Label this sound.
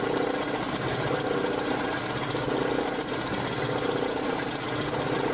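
milling machine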